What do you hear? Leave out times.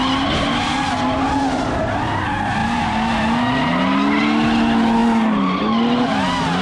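BMW E36 3 Series drifting: its engine revs repeatedly rise and fall at high rpm over the continuous skid of the rear tyres.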